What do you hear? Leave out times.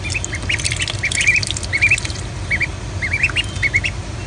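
Two-week-old magpie ducklings peeping steadily.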